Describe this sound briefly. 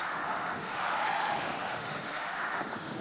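Road traffic passing.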